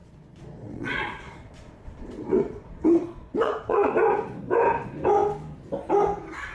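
Cane Corso barking repeatedly: a run of about nine separate barks, coming faster in the middle.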